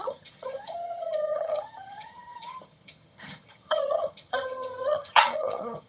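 Small dog whining and yowling in a string of high, wavering calls, long and drawn-out at first, then shorter and choppier in the second half: begging for chicken.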